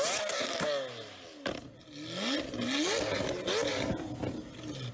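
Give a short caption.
Lamborghini Aventador LP700-4's V12 free-revving through a Frequency Intelligent (Fi) aftermarket exhaust: repeated quick rising throttle blips, each falling back with sharp exhaust pops and crackles.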